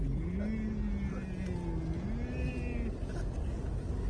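Car driving on a country road, heard from inside the cabin: a steady low rumble of engine and tyres. Over it, a man's voice draws out one long note, then a second slightly higher one, and breaks off about three seconds in.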